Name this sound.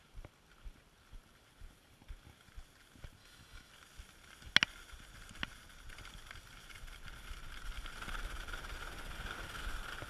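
skis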